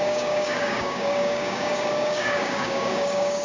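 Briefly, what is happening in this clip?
Wet-extraction upholstery vacuum running steadily, its motor whine wavering slightly in pitch. Its nozzle is drawn in repeated strokes across a wet fabric car seat, sucking up water and dirt, and a hiss swells with each stroke.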